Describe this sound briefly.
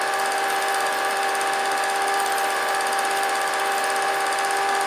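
Steady motor-like whine with several held tones over a light hiss, unchanging throughout.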